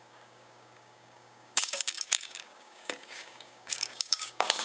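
Wooden snap mouse trap with a large plastic trigger paddle springing shut about one and a half seconds in: one sharp snap followed by a quick rattle of clicks. Scattered clicks and knocks from the sprung trap being handled follow near the end.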